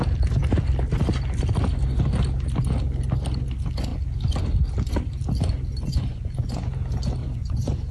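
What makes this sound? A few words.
horse hooves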